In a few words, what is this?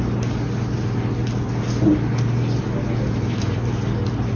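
scissors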